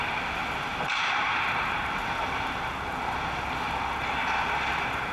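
Ice hockey rink sound during play: a steady hiss of skate blades on the ice, with a sudden louder scrape about a second in that fades over the next second.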